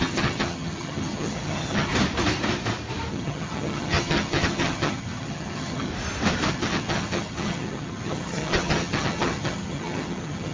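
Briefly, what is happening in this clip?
Freight train of covered hopper cars rolling past close by.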